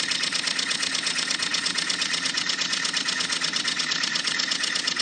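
A homemade pulse motor, a disc set with magnets and spun by a pulsed actuator coil, running steadily. It makes a fast, even ticking of many beats a second over a steady hum.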